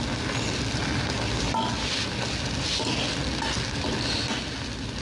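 Strawberries and sugar simmering into a syrup in an aluminium saucepan, a steady sizzle and bubbling as a spoon stirs through them, with a few sharp clinks of the spoon against the pan, the loudest about one and a half seconds in.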